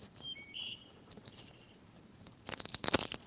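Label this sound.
kitchen utensils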